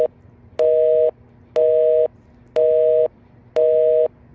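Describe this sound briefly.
North American telephone busy signal.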